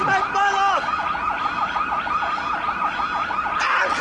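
Police car siren in a fast yelp, its pitch warbling up and down several times a second. Right at the end, a man starts to shout.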